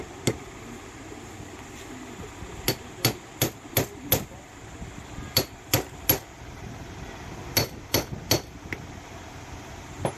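Hammer tapping on metal parts of a 24-volt starter motor: about sixteen sharp, short-ringing strikes in runs of three to five, roughly three a second, with pauses between the runs.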